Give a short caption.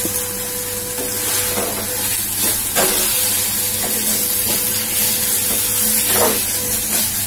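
A wooden spatula stirs and scrapes a sizzling chicken and mashed-potato filling in a frying pan, with frequent light knocks against the pan.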